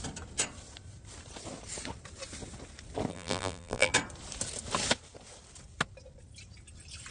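Metal clinks and knocks as a gas camp stove and a stainless steel Stanley pot are handled and set down on a metal fold-down tailgate table: a string of separate taps over a steady low rumble.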